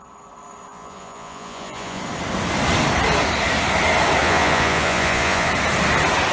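LNWR Class 350 Desiro electric multiple unit passing close by. Its rushing wheel-on-rail and running noise builds over about three seconds to a steady loud level, with a faint high whine on top, then begins to ease near the end.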